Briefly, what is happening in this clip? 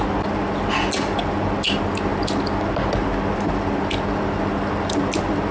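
Scattered small clicks and crackles of food being eaten and handled by hand.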